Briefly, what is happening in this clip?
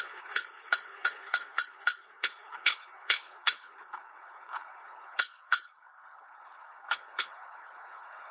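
Blacksmith's hand hammer striking a red-hot 1/2-inch square steel bar on an anvil, forging a dinner bell's clanker.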